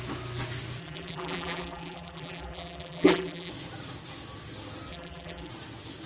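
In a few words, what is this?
knocks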